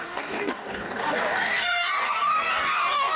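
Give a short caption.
Skateboard wheels rolling on a street surface.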